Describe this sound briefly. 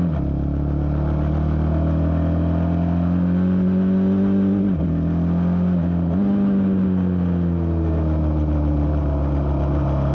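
Single-seater racing car's engine running hard through the gears, its pitch climbing under acceleration and dropping sharply at each gear change and under braking, several times over.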